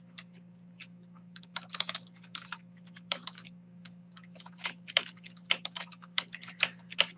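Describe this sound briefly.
Typing on a computer keyboard.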